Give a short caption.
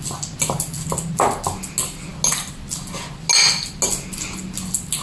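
A fork mashing avocado in a ceramic bowl: irregular soft taps and clinks of the fork against the bowl.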